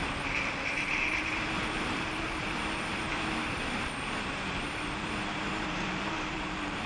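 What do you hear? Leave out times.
Jet ski engine running at a steady speed under water rushing noise, with several short hissing bursts.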